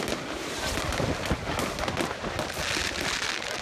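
A dense barrage of aerial fireworks: overlapping bangs and crackling from many shells bursting at once, with no pause between them.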